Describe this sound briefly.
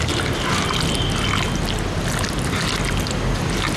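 A bare hand kneading raw chicken pieces in a yogurt, onion and spice marinade in a clay plate: irregular wet squelches and squishes throughout, over a steady low hum.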